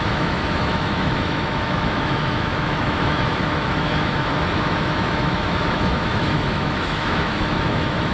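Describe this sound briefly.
Electric motor and propeller of a Bixler RC model plane running steadily, with a thin motor whine over a loud rush of air noise.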